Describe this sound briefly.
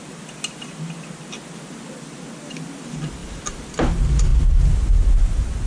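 Small metal clicks and light clinks of bolts and compressor parts being handled on a cloth-covered bench.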